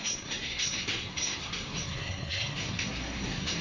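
A metal spoon scraping and knocking inside a clay pot as yogurt is scooped out: a run of short, irregular scratchy clicks.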